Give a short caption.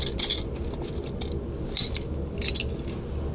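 Sharp clicks and snips over a low steady hum.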